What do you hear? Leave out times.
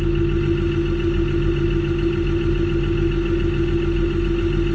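John Deere 6930 Premium tractor's six-cylinder diesel running steadily at a constant speed, a low rumble with a steady hum on top, heard close up from a mount on the tractor.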